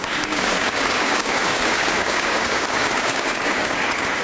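Audience applauding, a dense steady clapping that stops near the end.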